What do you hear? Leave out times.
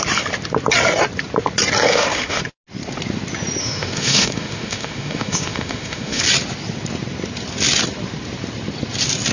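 Metal spatula scraping and clicking against a wok of frying egg-paneer masala.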